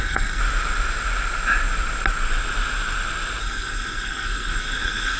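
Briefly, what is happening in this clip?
Surf breaking and water washing around a wading angler.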